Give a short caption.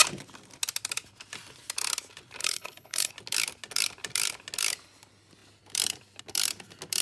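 Hand socket ratchet clicking in repeated short bursts as it is worked back and forth to loosen the intake manifold nuts.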